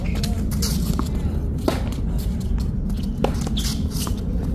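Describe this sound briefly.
Tennis rally.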